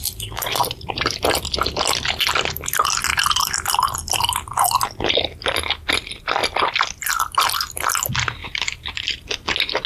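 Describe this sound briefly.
Close-miked ASMR eating sounds: rapid chewing of spicy sauced seafood, heard as many quick clicks.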